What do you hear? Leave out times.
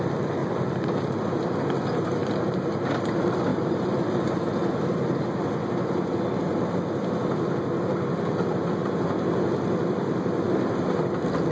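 Steady road noise and engine hum heard from inside a moving car's cabin, with no change in pace through the stretch.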